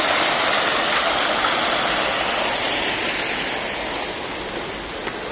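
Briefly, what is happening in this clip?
Fountain jet splashing into a stone basin.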